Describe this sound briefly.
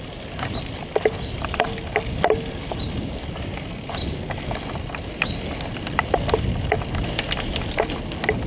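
Bicycle riding over rough, cracked pavement.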